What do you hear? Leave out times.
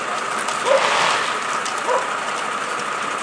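Fire engine running at the scene: a steady hiss with a constant high whine, and a few faint distant calls over it.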